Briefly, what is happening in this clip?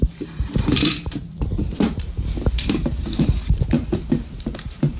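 A dog nosing and pushing a hard red rubber treat toy about on a tile floor.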